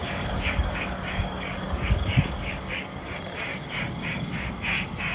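A night creature in the grass calling with short raspy chirps in an even rhythm, about three a second. Low thuds of footsteps and rustling through grass sound now and then, the loudest about two and a half seconds in.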